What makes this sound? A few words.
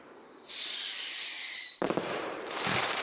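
fireworks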